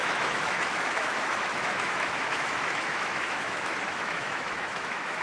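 Audience applauding: a dense crackle of many hands clapping, slowly dying down.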